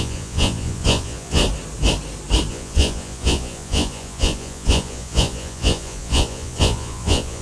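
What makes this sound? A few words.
breathing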